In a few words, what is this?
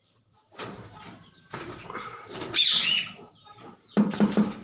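parrot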